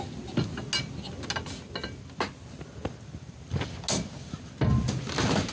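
Scattered clicks and knocks as an RV door is handled and someone climbs inside, ending with a heavy thump about five seconds in, followed by a brief rustle.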